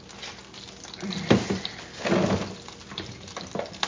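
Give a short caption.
Diced onions sizzling in olive oil in a frying pan on the stove, a steady hiss.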